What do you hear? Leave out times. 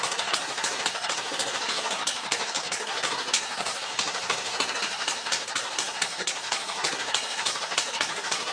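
Briggs & Stratton Animal single-cylinder four-stroke kart engine running steadily at a constant speed during its break-in.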